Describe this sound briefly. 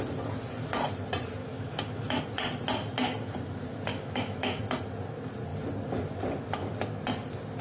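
Metal spoon clinking and scraping against a steel kadhai while boiled potatoes are broken up and stirred into a tomato mixture.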